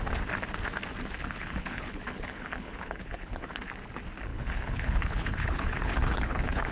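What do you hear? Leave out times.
Mountain bike tyres rolling over a gravelly, stony trail: a steady crunch full of small stone clicks and rattles.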